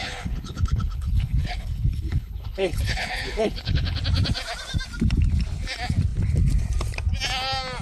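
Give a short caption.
A flock of goats and sheep bleating, many separate quavering calls one after another, over a steady low rumble.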